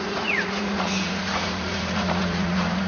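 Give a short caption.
Outdoor garden ambience: birds chirping now and then, one short falling call among them, over a steady low hum.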